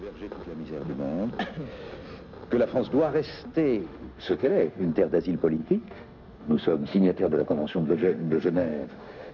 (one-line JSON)
{"title": "Sound of Radio, performance, Toulouse, France - Extract of a sound performance in this wasteland", "date": "2017-12-16 20:33:00", "description": "An extract of the sound performance which proposes sound in headphones mixed by the field recording of this specific place of the waste ground. During the exhibition #Creve Hivernale#", "latitude": "43.63", "longitude": "1.48", "altitude": "138", "timezone": "GMT+1"}